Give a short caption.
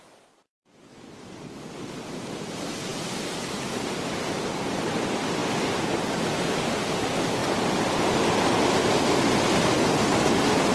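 Ocean surf breaking and washing over lava rocks, a steady rushing noise.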